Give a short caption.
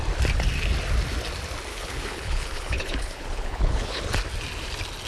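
Wind buffeting the microphone in a steady, gusting rumble, with small waves lapping on a rocky lakeshore.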